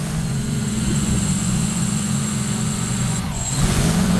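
Quadcopter's electric motors and propellers humming steadily, heard from a camera on board. The pitch drops briefly about three seconds in, then climbs back as a rush of wind noise builds near the end.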